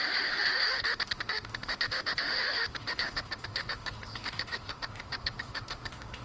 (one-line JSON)
{"title": "Кемер/Анталия, Турция - Foot shower", "date": "2021-07-13 06:25:00", "description": "Unusual sounds of foot shower", "latitude": "36.67", "longitude": "30.57", "altitude": "4", "timezone": "Europe/Istanbul"}